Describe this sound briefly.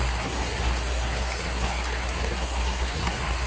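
Steady rushing hiss of water, with a low rumble underneath.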